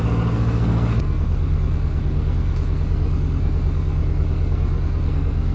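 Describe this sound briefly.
Hydraulic excavator's diesel engine running under changing load.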